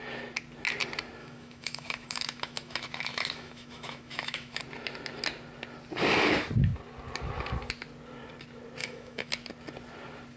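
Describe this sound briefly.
Clear plastic heat-shrink battery wrap being worked by hand over an 18650 cell: faint crinkling and small scattered clicks.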